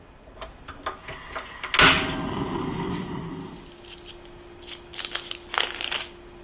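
A single sharp knock about two seconds in, ringing on and fading over a second and a half. Near the end come a few crinkly rustles of parchment paper as a ball of donut dough with a hole poked through it is lifted off its paper square.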